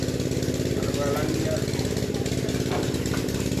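A small engine running steadily in the background, a low hum with a fast, even pulsing.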